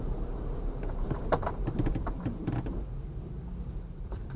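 Steady low engine rumble, with a short run of sharp clicks and knocks about one and a half to two and a half seconds in.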